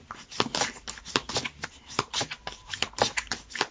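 A deck of oracle cards being shuffled by hand: a fast, irregular run of soft card clicks and flicks.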